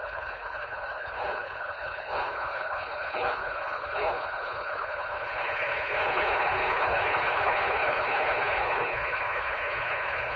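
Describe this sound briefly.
Model train running along its track with the camera riding on it: a steady clattering rumble of wheels and motor.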